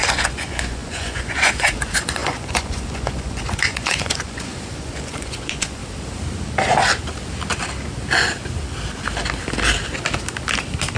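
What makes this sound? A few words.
silicone mould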